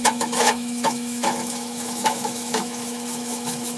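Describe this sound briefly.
Parts-washer pump humming steadily while solvent streams from its flexible nozzle and splashes over a Honda CT110 cylinder head, with scattered clinks and knocks as the metal head is turned and scrubbed in the tank.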